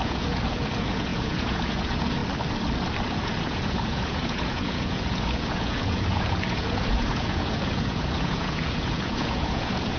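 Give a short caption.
Running water, a steady, unbroken rush and trickle like a stream or small waterfall.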